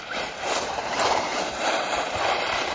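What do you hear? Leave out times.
HSP Brontosaurus 1/10-scale brushless RC truck driving across an icy, snow-dusted track, its tyres scrabbling and spinning on the ice.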